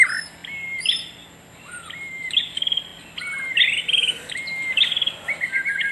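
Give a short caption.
Several songbirds singing and chirping at once.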